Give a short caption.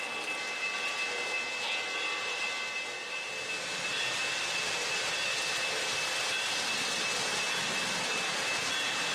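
O-gauge model trains running on three-rail track: a steady rumble and rattle of metal wheels.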